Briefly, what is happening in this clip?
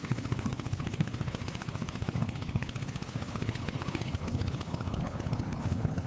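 A small engine running steadily at a constant speed, a rapid, even chugging.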